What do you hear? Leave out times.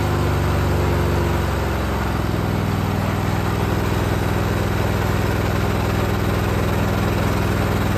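Kohler Courage 20 engine of a Cub Cadet LT1045 lawn tractor running.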